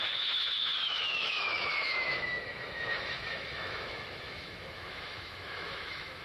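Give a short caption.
F-111's twin TF30 turbofan engines whining on a landing approach.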